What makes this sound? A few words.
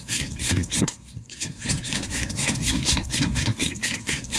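ratchet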